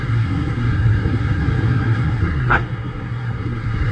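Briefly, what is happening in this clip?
Motorcycle engine running steadily at cruising speed, heard from the rider's seat with road and wind noise.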